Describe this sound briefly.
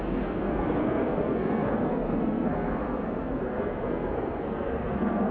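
McDonnell Douglas F-4F Phantom's twin General Electric J79 turbojets roaring in afterburner as the jet takes off and climbs away; a loud, steady roar.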